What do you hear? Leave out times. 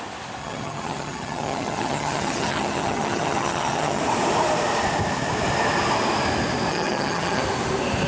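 JR East E233 series 5000 electric train running in along a station platform and braking to a stop, its wheels clacking over the rail joints and its motor whine falling in pitch as it slows.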